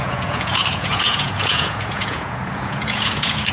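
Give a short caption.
A protection dog running across packed dirt and striking a padded bite suit: a few scattered thumps and scuffs over a steady low rumble.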